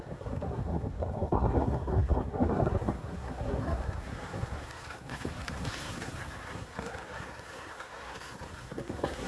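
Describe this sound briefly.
Wind noise on the microphone and skis hissing and scraping over packed snow during a downhill run, a steady rushing sound throughout.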